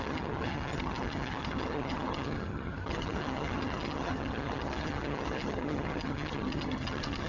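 Haibike AllMtn e-mountain bike riding down a dirt flow trail: tyres rolling over the ground and the bike rattling in a steady stream of small clicks, with wind rumbling on the microphone. The noise eases briefly about three seconds in.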